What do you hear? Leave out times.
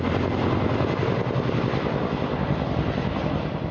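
Boeing CH-47 Chinook tandem-rotor helicopter flying past: the rapid beating of its two rotors with engine whine, swelling as it approaches, staying loud.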